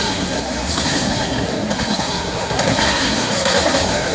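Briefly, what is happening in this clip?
Freight train cars rolling past at speed: a loud, steady rumble of steel wheels on rail with a repeated clatter of wheels over the track.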